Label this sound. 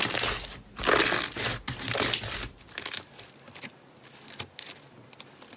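slime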